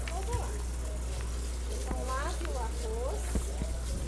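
Tap water running onto rice in a plastic colander as it is rinsed, a steady hiss coming through the played-back tutorial. A few brief voice-like glides sound around the middle, over a low steady hum.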